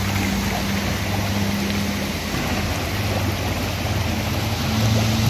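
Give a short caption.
Floodwater gushing up out of a storm-sewer manhole and drain grate, a steady rushing churn of water: the sewer is overloaded by a cloudburst and is backing up into the street.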